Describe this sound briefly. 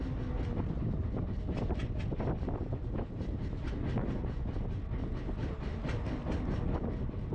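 Small fishing boat at sea.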